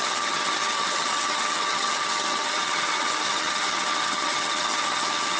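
RV gas furnace's squirrel-cage blower fan running steadily on 12-volt bench power: a smooth, even whir with a constant whine. It runs nice and smooth, a sign the fan was not damaged by the mouse jammed in it. It keeps running after being switched off while the control board holds it on for its timed shutdown.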